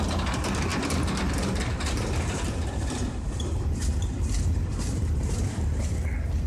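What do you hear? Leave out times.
Boxcars of a freight train rolling past close by: a steady, heavy rumble of steel wheels on rail, with repeated clicks and clanks from the wheels and couplers.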